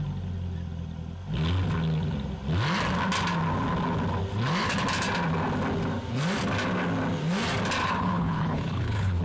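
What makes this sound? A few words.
car engine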